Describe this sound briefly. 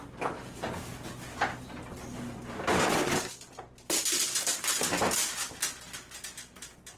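Scattered knocks, clatter and rustling of materials being handled and set down on a wooden floor, with quiet gaps between.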